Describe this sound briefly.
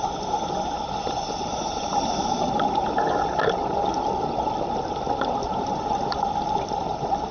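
Underwater sound of a scuba dive in strong current: a steady muffled rush of moving water.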